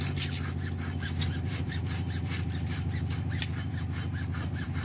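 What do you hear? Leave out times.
Hacksaw cutting through thick old mooring rope in quick back-and-forth strokes, the blade rasping on the rope fibres, over a steady low machine drone.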